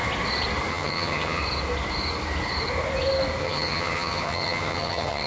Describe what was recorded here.
In a small wood inside the Karlsaue during the documenta 13. The sound of a hörspiel like multi channel sound installation by Janet Cardiff and George Bures Miller. Also to be heard photo clicks of visitors and a child crying. soundmap d - social ambiences, art places and topographic field recordings